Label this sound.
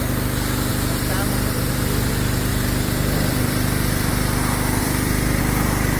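pressure washer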